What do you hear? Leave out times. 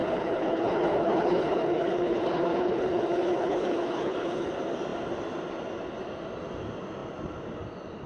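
New York City Subway train pulling out of the station.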